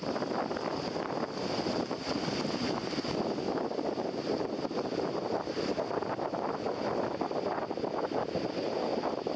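Wind buffeting the camera microphone over the wash of shallow surf, with a steady high-pitched tone underneath.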